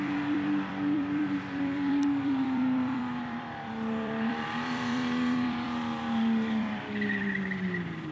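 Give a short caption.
BMW E30's 2.7-litre straight-six held at high revs during burnouts and drifts, the revs rising and falling over and over while the spinning rear tyres squeal.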